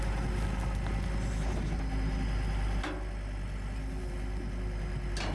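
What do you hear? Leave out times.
John Deere skid steer loader's diesel engine running under changing hydraulic load as it works a bale slicer. A mid-pitched tone cuts in and out in short spells.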